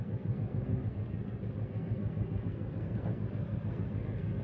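A boat engine running steadily at low speed, a low, even, rapidly pulsing hum.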